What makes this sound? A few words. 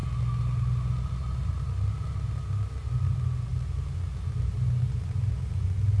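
car engine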